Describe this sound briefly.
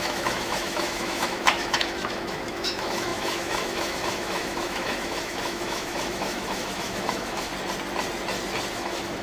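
Wire balloon whisk beating flour into cake batter in a large stainless steel bowl: a steady run of quick scraping and clinking strokes against the metal.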